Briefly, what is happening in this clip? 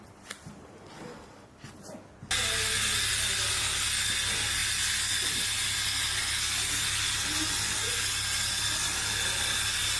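A few faint snips of hand scissors cutting matted wool.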